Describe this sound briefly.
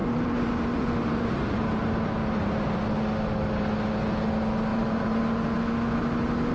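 Formula Vee race car's 1200cc Volkswagen air-cooled flat-four engine running hard.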